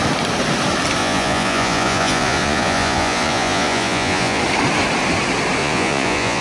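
Steady rush of a fast-flowing river running over a stony bed.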